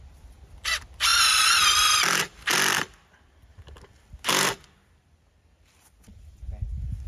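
Milwaukee cordless impact driver driving a screw into a 2x4 wood block. It runs with a whine for about a second, then gives two short loud bursts, and one more burst about two seconds later, with a few light clicks before the first run.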